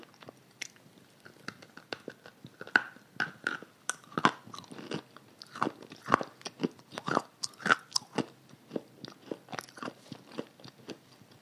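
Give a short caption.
Close-miked crunching bites and chewing of a hard grey block, with many sharp, irregular crunches.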